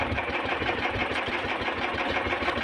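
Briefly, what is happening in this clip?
A small outrigger fishing boat's engine running steadily at constant speed, with a fast, even beat.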